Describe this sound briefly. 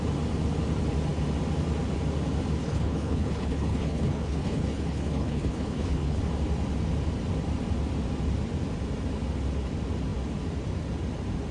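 Cessna 172's piston engine and propeller running steadily in flight, heard from inside the cabin under a constant hiss of airflow.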